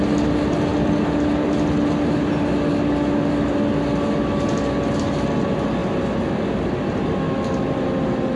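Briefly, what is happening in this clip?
Volvo B7TL double-decker bus's diesel engine and ZF gearbox, heard from inside the passenger saloon.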